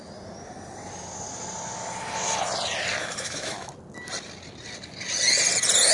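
Haiboxing 16889 1/16-scale RC truck's stock brushed 390 motor whining at full speed on a 3S LiPo, with tyre hiss on asphalt. It speeds past twice, building to a peak and dropping in pitch each time; the second pass, near the end, is the louder.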